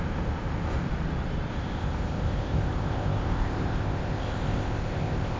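A Honda motorcycle being ridden through city traffic: its engine running steadily under a rush of wind and road noise on the bike-mounted microphone.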